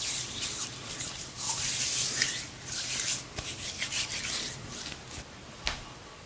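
Hands rubbing together, smearing a lump of black paste over the palms and fingers: a run of soft, hissing rubbing strokes that stops about a second before the end.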